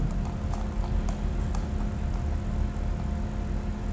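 A few sharp computer-mouse clicks, about four in the first two seconds, over a steady low hum of the recording setup.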